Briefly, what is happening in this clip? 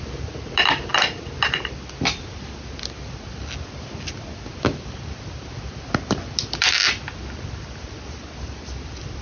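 Small hard-plastic clicks and taps from handling lip balm tubes, their caps being pulled off and pushed back on. The clicks are scattered.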